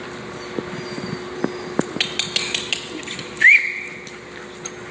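Dogs' claws clicking in a quick run of sharp ticks on a hard playroom floor, followed about three and a half seconds in by one short, high squeal that rises in pitch and then holds.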